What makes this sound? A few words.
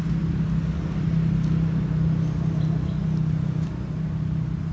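engine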